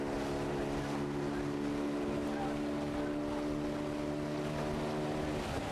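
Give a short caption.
Motorboat outboard engine running steadily close by, mixed with wind and water noise.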